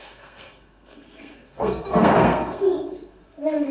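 A single loud thump about two seconds in, followed near the end by a child's voice.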